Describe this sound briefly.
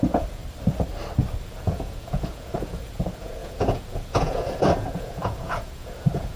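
Barbell bench press reps.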